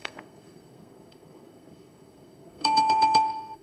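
A bell rings rapidly for about a second, starting near the end: the signal that the word was spelled correctly.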